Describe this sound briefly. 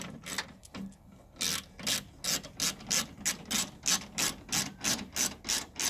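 Socket ratchet wrench clicking as it is swung back and forth, running in the headlight assembly's mounting bolts.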